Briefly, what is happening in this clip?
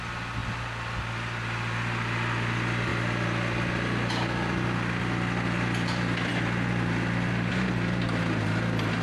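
Caterpillar 416 backhoe loader's four-cylinder diesel engine running steadily, getting louder as the machine drives closer, with a few clanks.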